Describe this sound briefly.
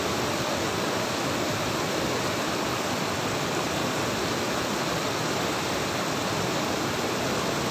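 Fast-flowing floodwater rushing over a road, a steady loud rush of water that does not let up.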